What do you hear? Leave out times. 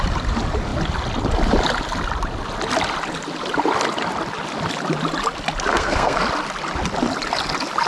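Choppy loch water lapping and splashing against shore rocks and a passing inflatable packraft, with paddle strokes and drips in the water.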